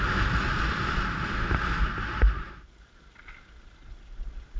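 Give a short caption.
Wind rushing over a rider-worn camera's microphone at the gallop, with irregular low thuds from the pony's hoofbeats and the jolting of the camera.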